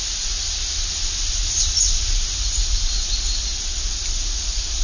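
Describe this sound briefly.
Outdoor woodland ambience: a steady high hiss with many short, thin bird chirps scattered throughout, over a low rumble.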